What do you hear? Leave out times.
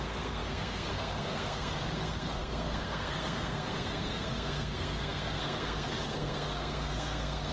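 A Boeing 777-200ER's twin Rolls-Royce Trent 895 turbofans running at taxi power as the jet rolls past: a steady jet rumble with a constant whine in it.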